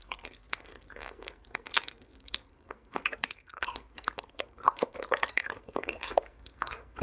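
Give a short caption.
Close-miked biting and chewing of raw honeycomb, wax cap and comb. It makes a dense, irregular run of small crackling crunches and wet clicks.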